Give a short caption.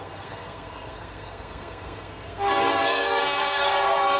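Diesel locomotive's multi-chime air horn sounding two long blasts, as a train sounds for a road crossing.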